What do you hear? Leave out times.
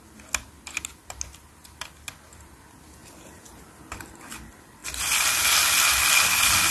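Clicks and taps as a 9-volt battery's terminals are touched against the wheels of an upturned Hornby Bulleid Pacific model locomotive.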